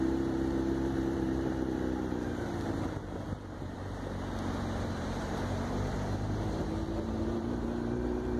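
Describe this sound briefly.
Outboard motor of an aluminium launch boat running under way.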